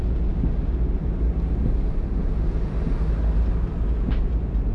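Car driving through torrential rain: a steady wash of rain and wet-road tyre noise over a low rumble.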